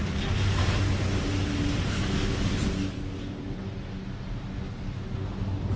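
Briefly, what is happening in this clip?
Chairlift machinery at the top terminal: a steady low hum from the lift, with clicks and clatter as the chair runs through the station, and wind on the microphone.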